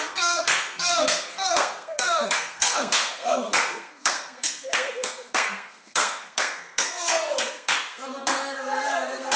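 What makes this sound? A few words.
hand clapping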